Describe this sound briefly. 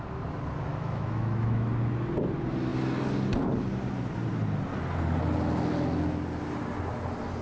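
A motor vehicle passing on the street.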